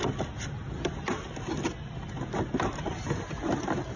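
Handling noise in a metal toolbox drawer: about six scattered sharp clicks and knocks, the loudest about two and a half seconds in, over low steady background noise.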